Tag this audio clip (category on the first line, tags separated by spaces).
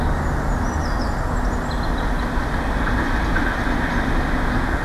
Soundscapes > Nature
nature sound-installation raspberry-pi weather-data alice-holt-forest soundscape Dendrophone natural-soundscape phenological-recording artistic-intervention modified-soundscape data-to-sound field-recording